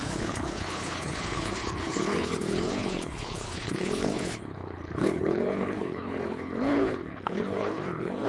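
Dirt bike engines revving, the pitch rising and falling again and again.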